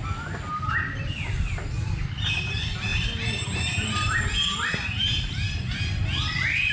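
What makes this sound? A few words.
birds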